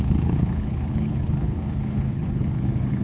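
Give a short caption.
Four-wheeler ride.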